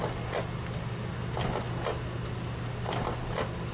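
Canon G1010 inkjet printer running a deep head-cleaning cycle to clear a missing colour, its mechanism clicking in a repeating pattern: a pair of clicks about every second and a half, the second the sharper, over a steady low hum.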